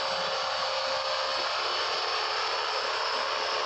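500-size RC helicopter with a scale Hughes 300C body in flight: a steady, even whine of motor and rotor over a broad hiss.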